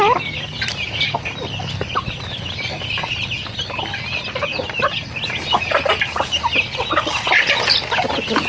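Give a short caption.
Backyard flock of hens and chicks clucking and peeping as they forage, with short clucks scattered throughout over a steady high chatter.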